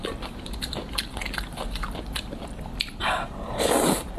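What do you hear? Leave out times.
Close-miked eating of cold noodles in soup: steady chewing and wet mouth clicks, with several louder slurps scattered through.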